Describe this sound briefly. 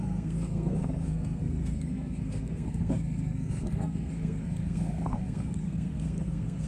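Motorcycle engines running steadily under general crowd chatter.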